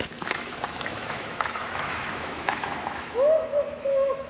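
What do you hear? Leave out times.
Hockey skates striding and carving on ice with repeated clicks of a stick on the puck as a shooter drives in on the goalie.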